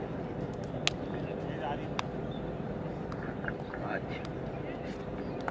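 Steady murmur of spectators and distant voices around a cricket ground, with a few sharp clicks about a second in, two seconds in and near the end.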